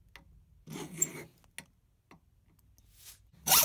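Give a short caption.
Hacksaw cutting steel threaded rod in a vise with quick back-and-forth rasping strokes.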